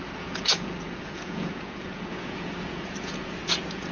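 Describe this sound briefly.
Close-up eating sounds from a chocolate-and-nut-coated ice cream bar: three short, sharp mouth sounds.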